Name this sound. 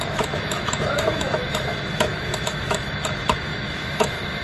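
computer mouse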